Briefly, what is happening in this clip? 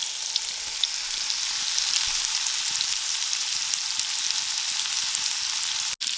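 Chicken pieces frying in a pan over a campfire: a steady, crackling sizzle.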